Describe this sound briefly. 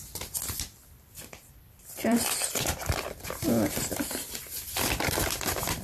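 Paper rustling and crinkling as a small folded sheet of lined notebook paper is taken from a backpack pouch and unfolded.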